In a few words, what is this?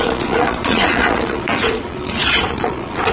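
spatula stirring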